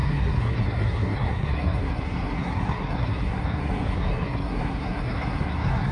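Double-decker coach's diesel engine running close by, a steady low engine note.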